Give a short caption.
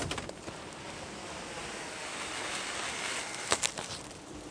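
Plastic wrap being pulled off the roll and stretched around a wooden pole: scattered crinkles and crackles of the film.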